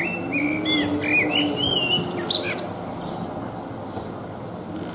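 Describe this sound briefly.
Male common blackbird singing: about five separate phrases of warbled notes, several ending in higher, thinner twittering.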